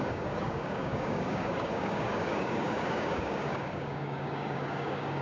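Surf washing on a sandy beach with wind on the microphone, a steady rushing noise. About three and a half seconds in, a steady low hum joins it.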